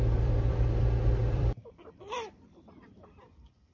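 A side-by-side utility vehicle's engine runs steadily, heard from inside its cab, and cuts off abruptly nearly halfway through. After a drop to quiet outdoor air, a chicken clucks once.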